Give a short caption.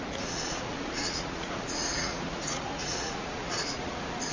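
Small brass model V-twin steam engine running slowly.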